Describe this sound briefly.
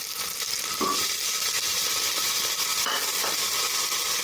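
Diced raw potatoes sizzling steadily in hot mustard oil in a pressure cooker.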